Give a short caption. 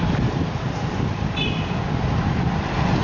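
Road traffic: a passing motor vehicle.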